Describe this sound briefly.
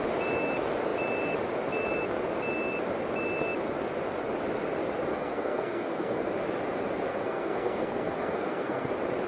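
Delta Speed XS model delta wing in flight, heard from its onboard camera: a steady rush of airflow and motor noise.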